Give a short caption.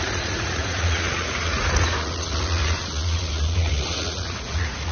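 Water spraying from a garden hose onto plant leaves and soil: a steady hiss and patter like rain.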